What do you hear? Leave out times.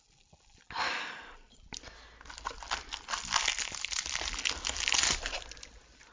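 Draft beer glugging out of a plastic bottle into a glass mug.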